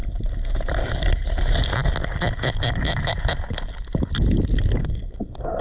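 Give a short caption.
Muffled underwater sound from a camera held below the surface.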